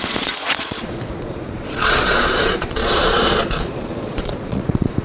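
A few light metal clicks from the socket tool at the fork cap, then the coiled fork spring of a BMW R90/6 scraping against the inside of the fork tube as it is drawn out in two pulls, about two seconds in.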